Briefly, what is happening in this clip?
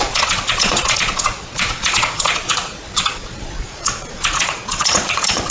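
Steady touch typing on a Razer BlackWidow V3 mechanical keyboard with clicky Razer Green switches: a fast, dense run of key clicks with a few short pauses.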